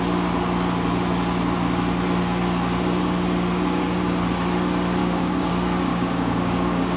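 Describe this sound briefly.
Lamborghini Huracán's V10 idling steadily.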